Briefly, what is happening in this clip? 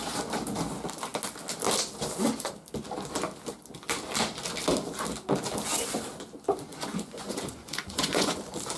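Scissors cutting packing tape and a cardboard box being pulled open: irregular crackling, tearing and rustling of tape and cardboard.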